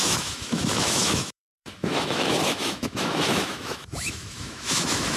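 Nylon shell of a puffy sleeping bag rustling and swishing in repeated strokes as it is bunched up and stuffed for packing. The sound breaks off briefly about one and a half seconds in, then the swishing goes on.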